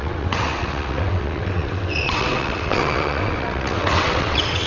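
Badminton rally: several sharp racket strikes on the shuttlecock, with short high squeaks of shoes on the court floor, over a steady low hum.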